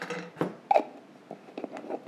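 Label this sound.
kitchen utensils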